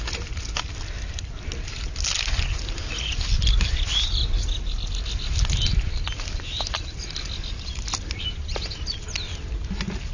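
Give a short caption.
Hands working a wet, mud-caked cast net on grass: intermittent rustling and crackling of the mesh and mud as a fish is picked out of it, with a few faint high chirps in the background.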